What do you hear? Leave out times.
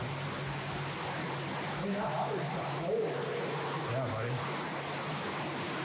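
Water flowing and splashing through a concrete storm-drain tunnel: a steady rushing hiss.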